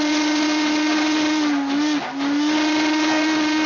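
Steam locomotive whistle blowing one long, steady note over a hiss of steam. The note wavers and breaks off briefly about two seconds in, then sounds again.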